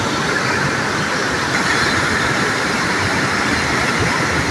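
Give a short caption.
Steady rushing of a fast, swollen mountain river running close by, its flow raised by rain upstream.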